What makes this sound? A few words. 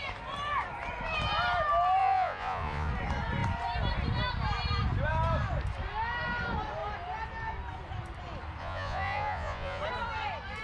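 softball bat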